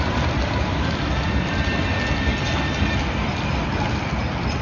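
Articulated electric tram rolling slowly past at close range: a steady low rumble of steel wheels on the rails, with a thin high whine joining in about two seconds in.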